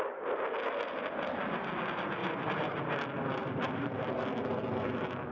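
F-15 fighter jet's twin turbofan engines at high power as it climbs and turns overhead: a steady rush of jet noise with some crackle.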